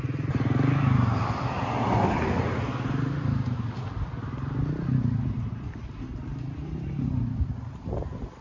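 Road traffic: a motor vehicle passes by, loudest in the first three seconds, over a continuous low rumble.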